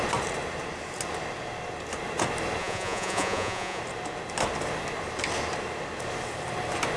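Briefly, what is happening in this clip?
Plastic clicks, taps and knocks as a Toshiba Satellite L355 laptop's keyboard and plastic trim strip are handled and pressed back into place, ending in a quick run of clicks.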